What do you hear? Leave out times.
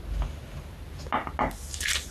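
Scissors snip the tip of a plastic piping bag.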